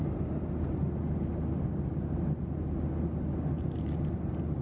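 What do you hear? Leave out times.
Steady cabin noise of a Boeing 737-800 in flight: a deep, even rumble of its CFM56-7B engines and the rushing air.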